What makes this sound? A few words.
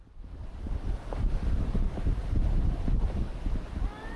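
microphone buffeting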